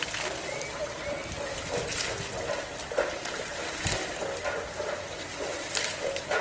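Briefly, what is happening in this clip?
Water splashing and trickling from a hand-cranked Archimedes screw as it is turned, with irregular clicks and knocks.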